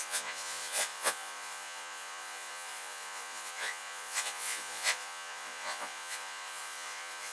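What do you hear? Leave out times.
Irregular light clicks and taps of a plastic ruler and pencils being shifted and set down on paper, over a steady faint hiss.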